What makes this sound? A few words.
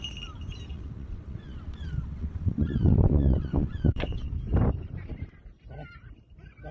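bird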